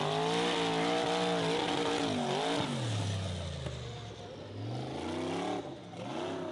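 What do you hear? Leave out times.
Formula Offroad hill-climb buggy's engine revving hard under load as it climbs a steep gravel slope. The revs sweep up and fall back again and again as the throttle is worked, with a few brief lifts off the throttle.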